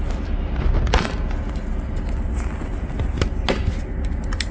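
A few sharp taps, the loudest about a second in, again a little past halfway and once more near the end, over a low steady hum.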